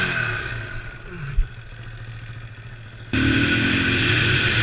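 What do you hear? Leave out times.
KTM LC4 single-cylinder four-stroke enduro motorcycle being ridden off-road.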